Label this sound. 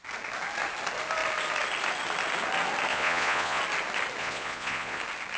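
applause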